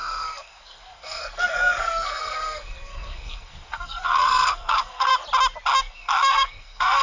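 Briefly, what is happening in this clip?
Domestic chickens clucking.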